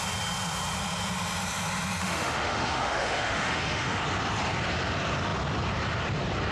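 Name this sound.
jet engine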